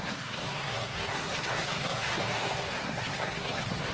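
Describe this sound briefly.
A boat engine running steadily with a low hum, over water splashing and wind on the microphone. A few light knocks and clicks.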